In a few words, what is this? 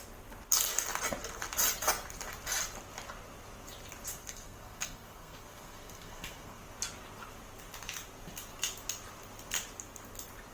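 shrimp shell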